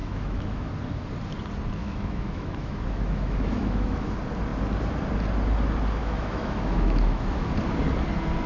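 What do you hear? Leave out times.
Street traffic.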